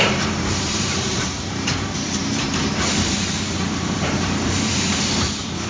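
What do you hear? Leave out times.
Plastic thermoforming line running steadily: a constant machine hum.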